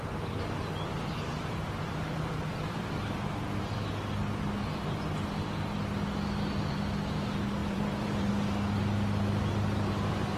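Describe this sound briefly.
Monorail car running along its rail: a steady mechanical running noise with a low hum, growing gradually louder over the stretch.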